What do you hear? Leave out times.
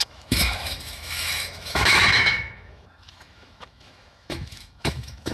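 Irregular knocks and thunks of rocks and a drain grate being worked into place.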